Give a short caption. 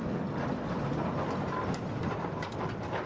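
Small diesel shunting locomotive running past close by: a steady engine rumble with wheels on rail that grows a little louder as it passes.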